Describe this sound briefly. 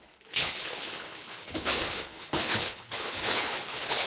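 Plastic bags full of LEGO pieces crinkling as they are handled, with the plastic bricks inside clicking and rattling against each other in quick irregular bursts.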